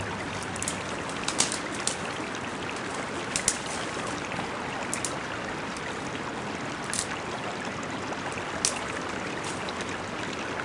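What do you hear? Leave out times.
River water rushing steadily.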